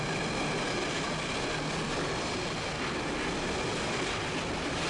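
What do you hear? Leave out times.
Freight train passing through a station at speed.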